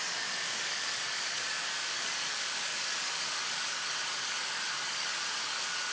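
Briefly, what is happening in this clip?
F-22 Raptor's twin Pratt & Whitney F119 turbofan engines running at taxi power: a steady jet rush with a high turbine whine.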